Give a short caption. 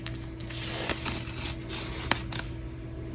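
Soft rustling and a few small clicks of yarn and crocheted fabric being handled as a yarn needle is drawn through for whip-stitch seaming, over a steady low electrical hum.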